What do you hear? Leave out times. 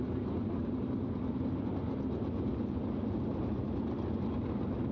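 410 sprint car V8 engines running steadily at low revs, a constant low engine drone with no revving.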